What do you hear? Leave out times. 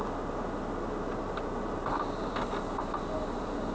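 Semi-truck diesel engine idling steadily, heard from inside the cab.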